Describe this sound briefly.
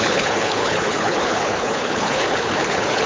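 A few faint high chirps.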